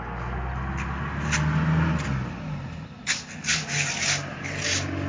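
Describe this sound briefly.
A low, steady hum.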